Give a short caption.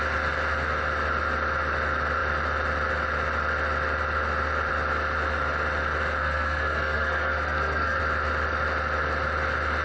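Paramotor engine and propeller running steadily at cruise power in level flight, a constant unbroken drone.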